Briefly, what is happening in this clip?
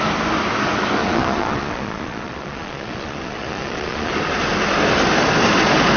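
Street traffic going by.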